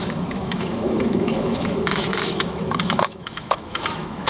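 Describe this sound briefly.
Sharp cracks of airsoft gunfire over scuffing movement noise.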